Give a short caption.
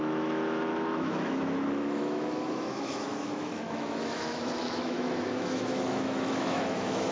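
Lola T70 Mk3 coupé's Chevrolet V8 racing engine at full throttle on track, revs climbing and dropping back at each gearchange.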